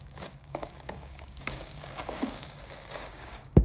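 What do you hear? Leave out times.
Crinkling and tearing of an iPad Pro box's seal wrap as it is pulled off by its pull tab while the box is handled.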